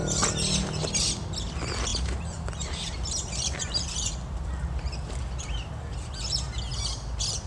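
Small birds chirping in quick repeated bursts, over a steady low rumble.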